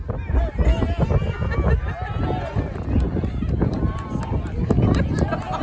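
Crowd of spectators in the stands: many voices talking and calling out at once, none clearly worded.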